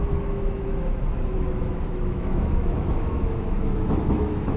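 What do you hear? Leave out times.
Seibu 6000 series electric train running, heard from inside the car.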